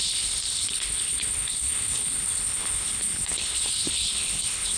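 Night chorus of crickets, a steady high-pitched trill, with a few scattered sharp clicks and crackles over it.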